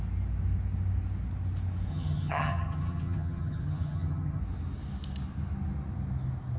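A dog barks once, a single short bark about two seconds in, over a steady low rumble.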